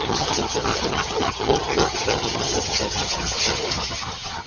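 A dog panting hard with its mouth open.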